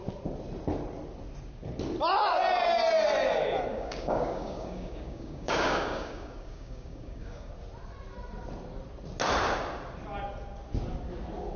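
Sharp cracks of a cricket ball striking bat and pitch, echoing in an indoor net hall: two loud ones about five and a half and nine seconds in, with lighter knocks around them. A loud shout lasting over a second comes about one and a half seconds in.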